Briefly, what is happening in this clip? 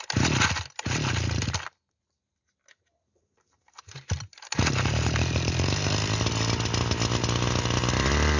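A two-stroke brush cutter engine of about 30cc is pull-started.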